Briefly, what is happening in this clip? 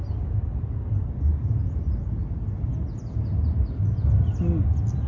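Outdoor ambience: a steady low rumble.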